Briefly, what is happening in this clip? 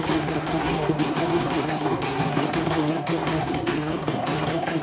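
CNY household embroidery machine stitching a design into hooped fabric, its needle mechanism running at a steady, rapid pace.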